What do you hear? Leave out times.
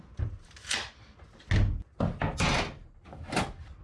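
Irregular knocks and taps of a brass instrument panel and a plastic layout square being shifted and set down on a wooden workbench while hole positions are marked out.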